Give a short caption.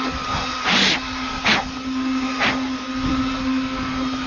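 Arrma Limitless RC car with dual brushless motors running on a tarmac road, heard from on board: motor whine over heavy road rumble and wind.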